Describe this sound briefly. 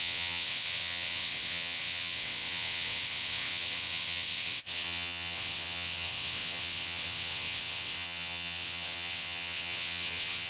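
Whole tilapia frying in hot oil in a pan: a steady oil sizzle.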